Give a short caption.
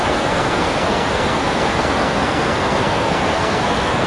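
Muddy floodwater of the Riu Sec in spate, rushing and churning down its channel as a steady noise of turbulent water.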